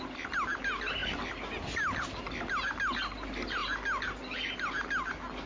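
Bengalese finch (society finch) singing: a chattering string of short, sharply falling notes, often in pairs or threes, in groups about once a second.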